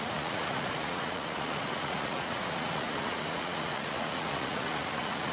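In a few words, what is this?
stream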